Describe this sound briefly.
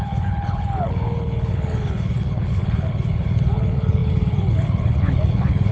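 Roadside crowd cheering and shouting as a motorcade of police motorcycles and vehicles passes.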